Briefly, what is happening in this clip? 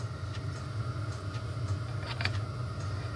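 Scattered metallic clicks and clinks as steel gear blanks and collars are handled and slid along a steel shaft, over a steady low mechanical hum.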